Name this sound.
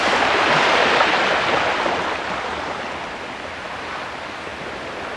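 rushing noise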